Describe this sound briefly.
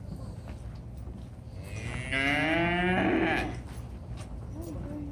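Cattle mooing: three long, pitch-bending moos.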